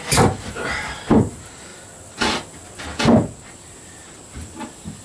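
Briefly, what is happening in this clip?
Irregular knocks, clunks and scrapes of plywood boards and tools being handled and shifted on a plywood boat deck.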